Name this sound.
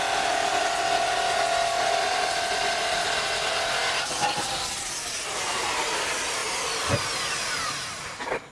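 jigsaw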